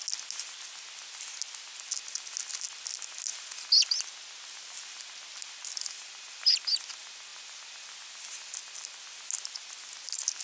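Irregular sharp taps, snaps and crackles of an osprey tearing at a live, twitching pike in its stick nest. Three short high squeaks, typical of osprey calls, come about a third of the way in, just past halfway, and near the end.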